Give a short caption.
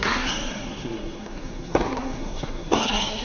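Tennis rally.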